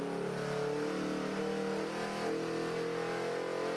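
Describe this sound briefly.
Ford 347 cubic-inch stroker small-block V8 with Holley Sniper fuel injection running under load on an engine dynamometer in a sweep pull, revs climbing slowly from under 4,000 to nearly 5,000 rpm.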